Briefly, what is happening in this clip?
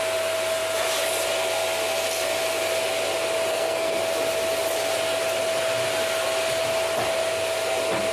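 Vacuum cleaner running on carpet: a steady, high motor whine over an even rushing hiss of airflow, with a few light knocks scattered through.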